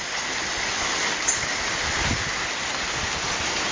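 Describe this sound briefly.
Steady hiss of light rain and gusty tropical-storm wind in the trees.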